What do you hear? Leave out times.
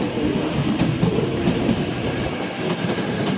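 Tokyo Metro 2000 series train pulling out of an underground station and running past, wheels clacking over the rail joints.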